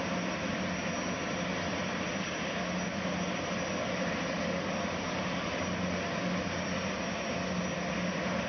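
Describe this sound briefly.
Boeing Jetfoil's twin Allison 501-KF gas turbines running steadily at low power, a continuous turbine whine with a steady high tone, over water churning from the waterjets.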